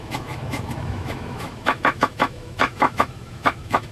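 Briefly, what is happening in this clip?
Cleaver chopping burdock root into fine julienne strips on a wooden cutting board.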